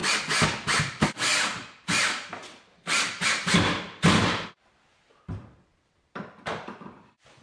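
Cordless drill driving a screw through a shelf bracket into a wall stud in a quick run of short bursts for about five seconds. Then a few short knocks as a wooden shelf board is set onto the brackets.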